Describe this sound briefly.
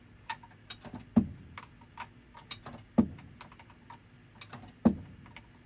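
A socket wrench is being worked on a marine gearbox's output coupling nut.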